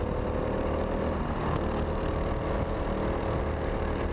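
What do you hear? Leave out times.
Go-kart engine heard onboard at racing speed.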